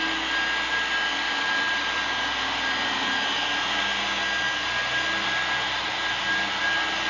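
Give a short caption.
Electric car polisher running steadily against paintwork, a high motor whine with a constant pitch.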